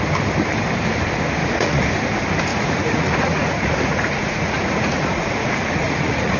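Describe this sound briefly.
Steady rushing outdoor background noise.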